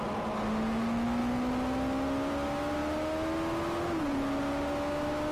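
Sport motorcycle engine accelerating hard, its pitch rising steadily for a few seconds, then dropping a step at an upshift about four seconds in and easing off slowly near the end, over heavy wind rush.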